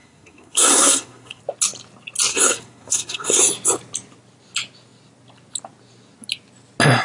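Shin Ramen noodles slurped from a bowl in about five short noisy bursts, with chewing and small mouth clicks in between.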